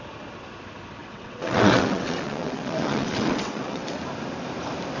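Heavy construction machinery working on a track-demolition site: a low steady running noise, then a sudden loud crash about one and a half seconds in, followed by continuing rumble with scattered clatters.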